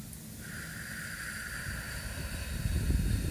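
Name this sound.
wind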